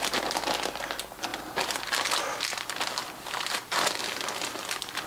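Zip-top plastic bag crinkling in the hands as the air is pressed out of it, with a few sharper crackles about two seconds in and again near four seconds.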